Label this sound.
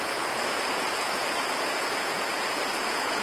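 creek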